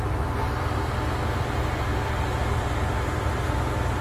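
Steady low drone of a ship's engine and machinery, running evenly without change.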